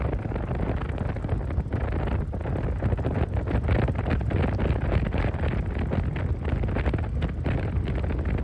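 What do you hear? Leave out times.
Wind buffeting the microphone of a moving motorcycle at road speed, with the motorcycle running underneath.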